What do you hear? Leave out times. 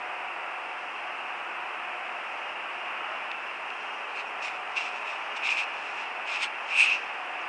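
Steady hiss of background noise with scattered soft clicks and rustles.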